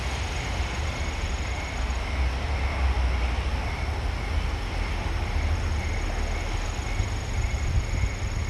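Steady night-time outdoor ambience: a low rumble of distant city traffic under an even hiss of light rain, with insects trilling faintly in a high steady tone and a softer pulsing chirp.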